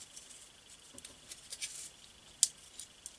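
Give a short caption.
Masking tape being peeled off the roll and wrapped by hand round a nut on a small steel bar: soft crackling and small clicks.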